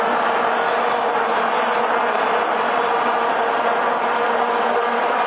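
A packed stadium crowd, its noise carried by the steady, unbroken drone of many vuvuzelas held on one low pitch, heard through a phone's microphone.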